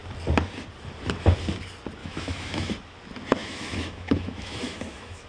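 Plastic Lego brick storage box being turned and shifted on a tabletop: a handful of sharp knocks and some scraping as it is handled.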